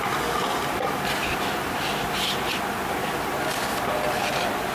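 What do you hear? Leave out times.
Light clicks, taps and rustling as the white plastic shade and base of an IKEA LAMPAN lamp and a paper insert inside the shade are handled, over a steady background hiss.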